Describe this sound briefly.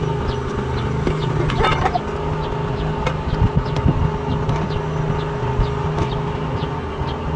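Outdoor ambience.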